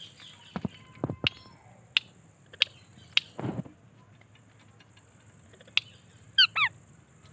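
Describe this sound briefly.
Alexandrine parakeets giving short, sharp squawking calls.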